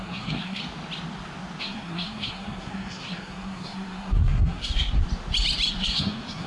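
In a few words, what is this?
bird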